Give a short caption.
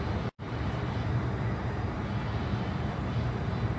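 Steady rumble of airport apron noise heard from inside the terminal, a low hum under a broad rush.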